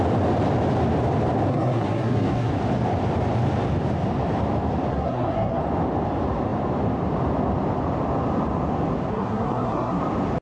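N700 series Shinkansen train running out along the platform, a loud steady rumble of running noise that slowly fades as the train draws away. The sound cuts off abruptly about ten seconds in.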